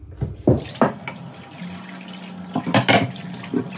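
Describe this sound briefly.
Kitchen tap running into a sink while a bamboo cutting board is rinsed under it, with repeated sharp knocks and clatter of the board and dishes against the sink.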